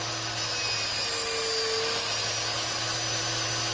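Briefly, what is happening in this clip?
An upturned belt sander runs steadily, its motor pitch dipping slightly as a small wooden piece is pressed against the belt.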